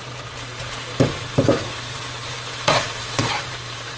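Ground beef with onion, garlic and star anise frying in a pan, with a faint sizzle. A utensil is stirred through it, knocking and scraping on the pan four or five times.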